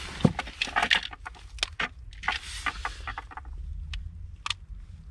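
Cooked lobster shell cracked and picked apart by hand: a quick run of sharp cracks and clicks, most of them in the first three and a half seconds, over a low wind rumble on the microphone.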